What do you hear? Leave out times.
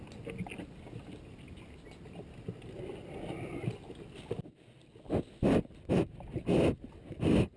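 A lion feeding at a carcass.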